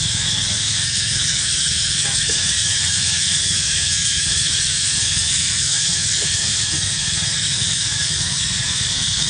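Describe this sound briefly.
Steady, unchanging high-pitched insect drone in the trees, with a low rumble underneath.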